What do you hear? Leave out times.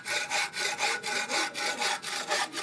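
Wood being hand-sawn with a hacksaw blade in quick, even back-and-forth strokes.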